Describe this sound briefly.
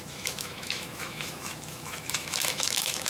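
A person eating close to the microphone, biting and chewing pastry, bread and grilled pork ribs with many small crunches and mouth clicks.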